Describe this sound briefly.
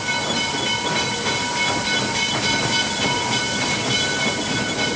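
Steam locomotive heard from inside its cab: a steady hiss of steam over the running noise of the engine, with several steady whistling tones on top.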